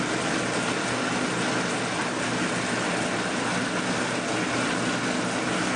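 Noodle dough-sheeting machine running, its motor and rollers making a steady hum as the sheet of dough feeds off the rolls into the rollers.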